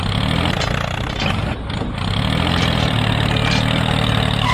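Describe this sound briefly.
Miniature DIY toy tractor running steadily as it drives, an engine-like rattle.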